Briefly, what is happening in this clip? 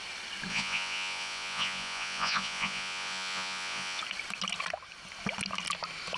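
Water lapping and splashing against an action camera bobbing at the surface of a pool, in many sharp, irregular slaps. Under it runs the steady rush of small waterfalls.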